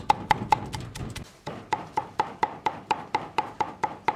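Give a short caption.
Cleaver on a wooden chopping board: several sharp whacks crushing garlic cloves.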